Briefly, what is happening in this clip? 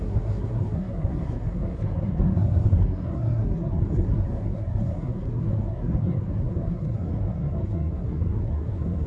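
Maruti Suzuki Baleno driving, heard from inside the cabin: a steady low rumble of engine and road noise whose engine note drifts slowly up and down.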